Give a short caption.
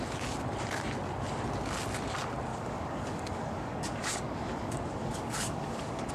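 Footsteps on packed dirt, a handful of irregular steps, over a steady low rumble of outdoor background noise.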